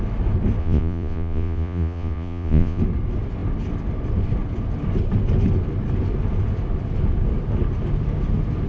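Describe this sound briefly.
Steady low rumble of wind buffeting the microphone of a bicycle-mounted action camera while riding, mixed with tyre noise on asphalt, with a faint steady whine above it.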